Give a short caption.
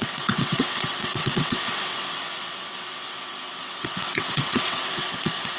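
Computer keyboard being typed on: two short bursts of key clicks with a few single clicks between.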